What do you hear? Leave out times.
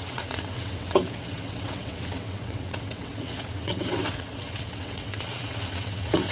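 Shrimp and scrambled egg sizzling gently in oil in a wok on low heat, with a metal spatula scraping and tapping against the wok at irregular intervals as the food is stirred and turned.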